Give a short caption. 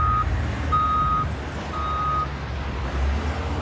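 Caterpillar 962K wheel loader's diesel engine running as it manoeuvres.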